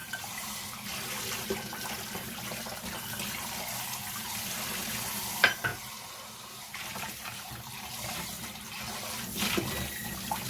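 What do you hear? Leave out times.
Kitchen work: utensils, pots and dishes clinking and knocking at irregular moments over a steady background noise.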